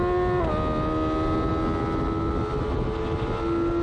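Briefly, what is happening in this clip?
BMW S1000RR inline-four engine at speed from onboard, its pitch climbing slowly under throttle.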